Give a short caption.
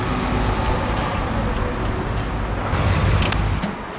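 A car on the move: a steady low rumble of engine and road noise.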